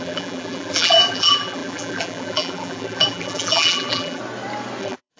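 Metal spoon clinking against a glass with ice in it: several light, separate taps, each with a brief high ring.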